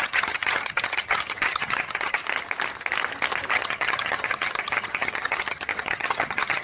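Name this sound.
applause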